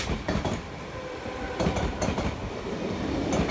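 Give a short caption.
Freight hopper wagons rolling steadily past on the track, a loud continuous rumble and clatter of wheels.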